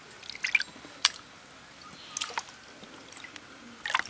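Raw chicken pieces being rinsed in a basin of water and handled by hand: a few short, separate wet splashes and squelches.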